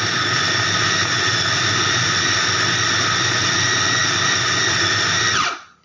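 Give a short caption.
Electric mini food chopper grinding chicken and garlic, its motor running with a loud high whine.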